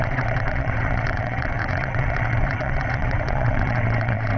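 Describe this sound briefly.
Small go-kart engine running steadily as the kart drives along the track, with no sharp revving or stops.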